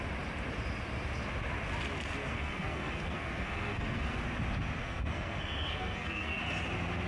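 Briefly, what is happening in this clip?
Steady hum of distant city road traffic heard from high above.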